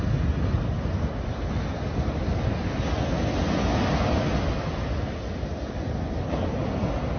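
Small waves breaking and washing up a sandy beach: a steady rush of surf that swells a little about halfway through, with wind rumbling on the microphone.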